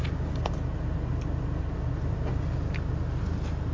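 Steady low rumble of a vehicle heard inside its cabin, with a few light clicks and taps from the phone being handled.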